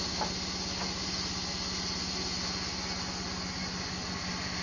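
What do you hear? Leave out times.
Sawmill band saw running steadily as it rips a crooked mahogany log lengthwise: a constant machine hum under a high hiss of the blade cutting through the wood.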